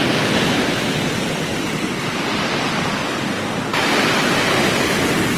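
Ocean surf breaking and washing up on a beach, a steady rush of waves that gets suddenly a little louder about four seconds in.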